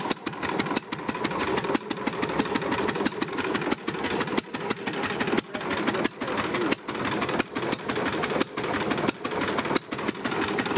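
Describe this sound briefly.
Late-1920s Buda railcar (speeder) engine running unloaded through short open exhaust stubs: a rapid, steady train of sharp exhaust pops, with a few brief dips in loudness.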